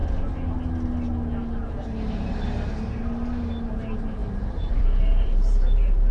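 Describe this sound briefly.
Engine and road rumble heard from inside a moving single-deck bus.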